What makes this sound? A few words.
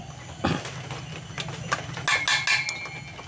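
metal tapping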